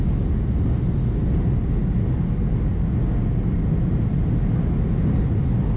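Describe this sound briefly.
Steady low rumble and rushing noise inside the passenger cabin of a Nozomi Shinkansen bullet train running at speed.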